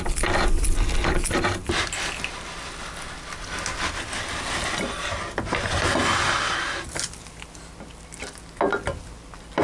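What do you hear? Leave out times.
Scattered clicks, knocks and light handling noises of hard parts being set down and worked by hand.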